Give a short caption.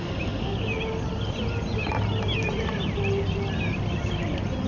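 Outdoor rural background with scattered small bird chirps and a steady low hum.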